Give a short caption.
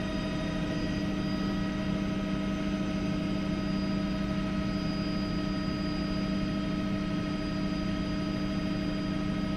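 Helicopter engine and rotors heard from inside the cabin in level flight: a steady drone with several constant whining tones over it.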